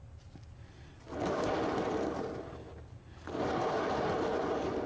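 Hand-spun turntable under a paint-covered canvas, whirring in two spins of about a second and a half each, a moment apart, as it is turned to spread the poured paint outward.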